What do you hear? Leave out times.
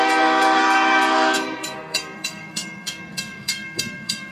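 Approaching freight locomotive sounding its air horn for the grade crossing in the standard long, long, short, long pattern, the last blast held as the locomotives reach the crossing. Underneath, the crossing signal's WCH mechanical bell rings in rapid, steady strokes.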